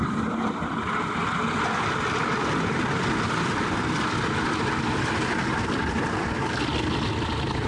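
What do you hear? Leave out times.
An automatic car wash working over the car, heard from inside the cabin: a loud, steady rush and rumble.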